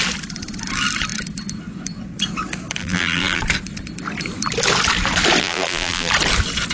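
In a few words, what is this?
fish splashing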